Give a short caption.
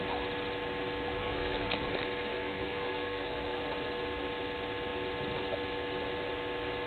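Steady electrical hum of several fixed tones.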